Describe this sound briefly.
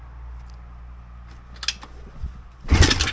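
A kick-start attempt on a pit bike's 170 cc engine that does not catch.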